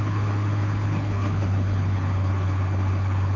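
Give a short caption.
A 1986 Ford TW5 tractor's six-cylinder turbo diesel engine running steadily, heard from inside the cab. Its note rises a little early on.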